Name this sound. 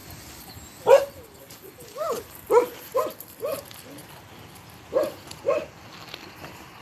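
dog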